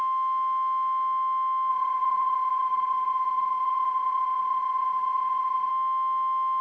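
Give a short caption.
NOAA Weather Radio warning alarm tone: a single loud, steady 1050 Hz tone that holds without a break, sounding ahead of a Special Marine Warning broadcast.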